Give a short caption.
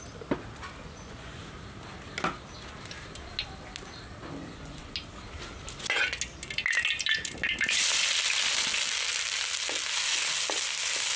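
Yellow paste frying in hot oil in a metal wok.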